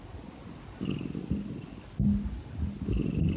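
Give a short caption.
Siamese cat purring while being stroked.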